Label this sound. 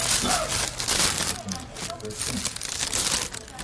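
plastic bag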